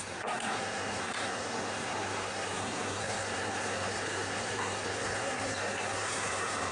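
Beer poured from a bottle into a hot cast-iron pot of shallots and apples frying in butter: a steady splashing pour over the sizzle, the beer foaming a lot as it hits the pan. A couple of light knocks come near the start.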